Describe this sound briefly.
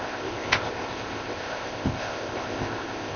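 Steady rushing noise of a Batobus water bus under way, its engine and the water blending into one even wash.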